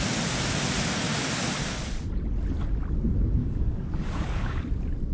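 River water pouring over a small weir, a steady rush; about two seconds in it cuts off abruptly, leaving a duller, low rumble with faint swells of hiss.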